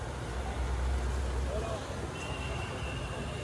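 Busy street-market ambience: a steady low rumble of road traffic under background voices, with a thin high steady tone held for about a second near the end.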